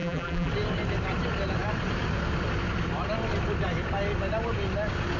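Steady low rumble of an idling vehicle engine, with people talking faintly over it.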